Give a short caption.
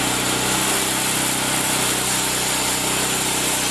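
Small gasoline engine of a homemade band sawmill running steadily at speed, driving the band blade.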